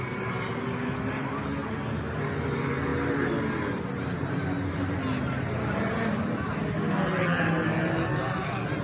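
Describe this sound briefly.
A pack of four- and six-cylinder enduro stock cars racing on an oval track, many engines running at once with their pitches rising and falling as cars pass.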